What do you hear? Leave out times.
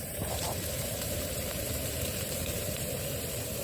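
Bacon and sausages sizzling steadily on the hot griddle plate of a Campingaz Party Grill gas stove, with a few small crackles of spitting fat.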